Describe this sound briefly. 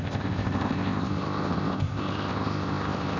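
Harley-Davidson Softail Slim's V-twin engine pulling hard under acceleration.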